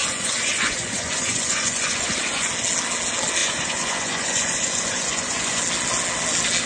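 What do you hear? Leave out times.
Pressure washer running steadily, its motor and pump humming without a break, as the high-pressure water jet sprays the mud off a hanging wheel-loader transmission casing.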